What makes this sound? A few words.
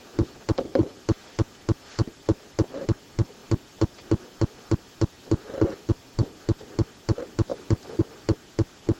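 clicks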